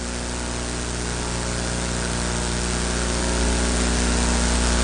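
Steady electrical mains hum with hiss from the microphone and sound system, slowly getting louder.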